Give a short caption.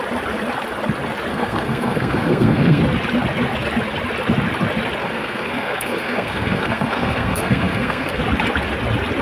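Shallow rocky stream running steadily over stones.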